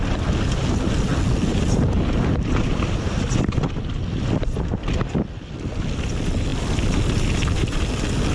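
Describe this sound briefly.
Wind buffeting the camera's microphone while mountain biking, a steady rumbling rush that shifts abruptly a few times.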